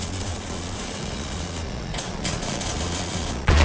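Electric arc welding on a steel frame: a steady hiss over a low hum. Near the end a sudden, much louder low boom cuts in.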